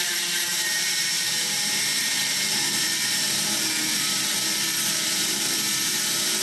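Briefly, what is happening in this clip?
Corded electric angle grinder.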